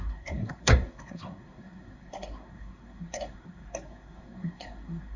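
Computer mouse button clicks, a handful of faint clicks about a second apart; the first two are the loudest.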